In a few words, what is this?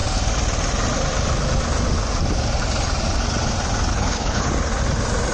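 tractor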